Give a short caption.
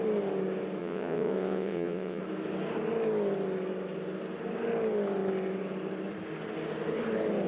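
Engines of several MINI Challenge race cars running on the circuit.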